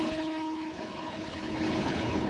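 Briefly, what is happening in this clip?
An Indian Railways express train running through at high speed.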